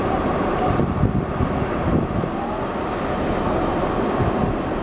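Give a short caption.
Cruise ferry Silja Serenade passing close by: a steady low rumble of the ship's engines and propellers, with a faint steady hum above it.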